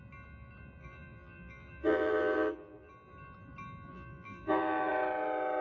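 Nathan K5LA five-chime air horn on an ACE commuter train's cab car, sounding for a grade crossing: a short blast about two seconds in, then a long blast starting near the end. Between the blasts a crossing signal bell dings steadily.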